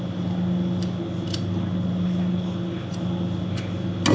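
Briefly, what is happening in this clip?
Steady low electrical hum of a kitchen appliance.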